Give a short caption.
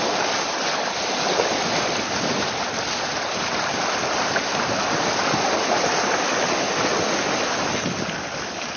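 Bow wave of a sailboat under way.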